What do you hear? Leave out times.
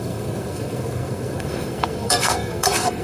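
A steel plate lid and a metal spatula clinking against an iron kadai as the lid comes off and the simmered curry is stirred.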